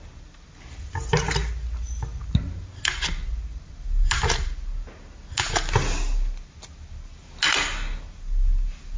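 A thin plastic sheet and soft polymer-clay slices being handled by hand: about six short rustling, crinkling bursts.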